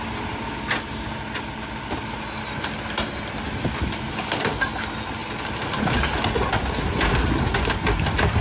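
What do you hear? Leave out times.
Chagnon rear-loader garbage truck idling steadily while trash carts are banged against the hopper and trash is dumped in, with many sharp knocks and clatters.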